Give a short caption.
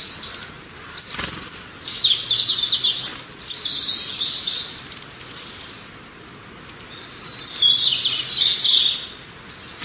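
Small birds chirping in repeated short bursts of high calls, with a few faint knocks in between.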